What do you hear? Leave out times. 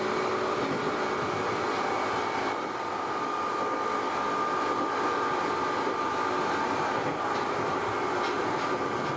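Seibu New 101 series electric train running at steady speed, heard inside its leading motor car: a constant whine from its very loud traction motors over wheel-on-rail noise.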